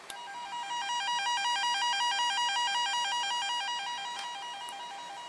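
A warbling test tone from a small tone generator, two pitches near 1 kHz alternating rapidly like a phone ringer, played through a Tannoy two-way 12-inch driver with a newly replaced tweeter diaphragm: the rebuilt driver works. A click comes just before the tone starts, and the tone fades slightly near the end.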